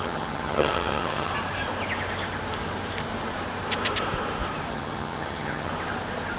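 A honeybee buzzing faintly as it forages among flowers, with a small click about half a second in and a few short ticks around three and a half seconds in.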